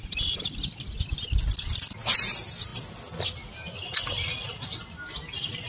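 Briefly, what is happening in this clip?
Birds chirping and calling off and on, over a low steady rumble. A few sharp clicks and knocks stand out.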